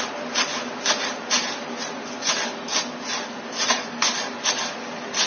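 Kitchen knife slicing spring onions on a plastic cutting board: a steady run of short knife taps, about two a second.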